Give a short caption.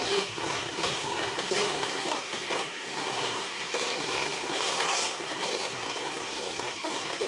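Electric hand mixer running steadily, its beaters churning pumpkin bread batter in a stainless steel bowl.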